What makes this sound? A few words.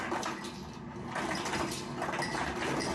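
ice dispenser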